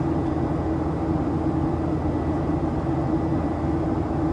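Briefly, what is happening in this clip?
Boeing 737-800's CFM56-7B turbofan engines heard inside the passenger cabin in flight: a steady droning hum with several held tones over a low rumble, the buzzsaw tone of the fans at high thrust.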